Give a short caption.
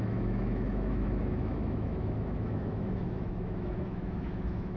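Mercedes-Benz O530G Citaro C2 articulated bus heard from inside while driving.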